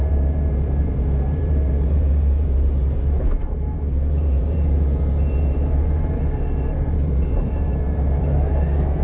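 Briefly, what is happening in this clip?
Skid steer engine running steadily, heard from inside the cab while the loader picks up a bale grapple.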